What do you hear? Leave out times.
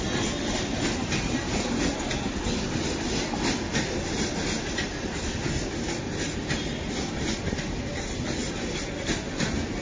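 Steady train rumble with wheel clatter, a train rolling along a neighbouring track past a standing train.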